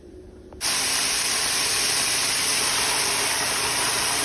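A low hush, then about a second in a loud, steady sizzling hiss starts suddenly: flour-dredged chicken wings and thighs frying in a deep fryer's hot oil.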